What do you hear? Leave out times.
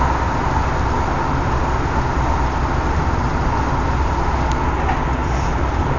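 Metro train running between stations, heard from inside the carriage: a steady rumble of wheels on rail with a faint steady whine, and a couple of brief clicks.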